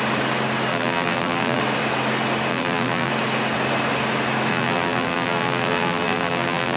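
Heavy rain falling steadily, a constant even hiss, with a steady low hum underneath.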